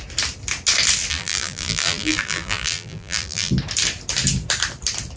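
Foil Pokémon booster pack wrapper crinkling as it is worked open by hand, in many short, irregular crackles.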